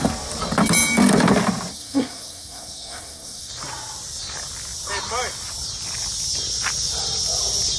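Hockey stick smashing an acoustic guitar on gravel: a sharp crack at the start, then two heavy crashes about half a second in. After that, footsteps on gravel.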